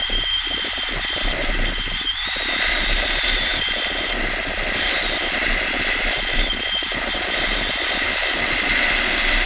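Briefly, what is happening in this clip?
Steady hiss of skis sliding over groomed snow during a descent, mixed with wind rushing past the microphone of a moving action camera.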